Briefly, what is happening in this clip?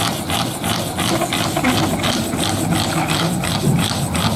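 Homemade PVC compressed-air engine running.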